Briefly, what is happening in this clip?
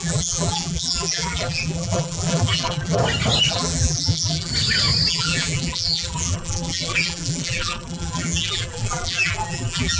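Black-and-crimson oriole (kepodang dada merah) calling: many short squawks and chirps in quick, overlapping succession, over a steady low background hum.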